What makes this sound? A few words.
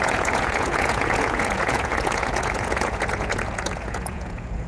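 crowd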